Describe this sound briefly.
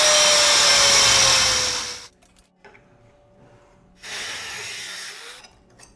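Angle grinder cutting steel angle iron.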